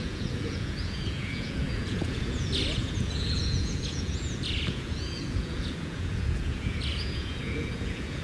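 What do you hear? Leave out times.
Steady low outdoor rumble of background noise, with small birds chirping again and again in short high notes.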